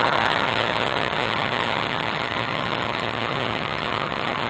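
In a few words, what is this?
ambient noise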